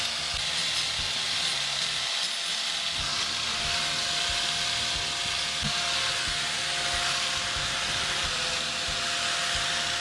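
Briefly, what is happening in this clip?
Handheld electric angle grinder running continuously, its disc grinding into a rock to carve it, with a steady motor whine over a harsh grinding hiss.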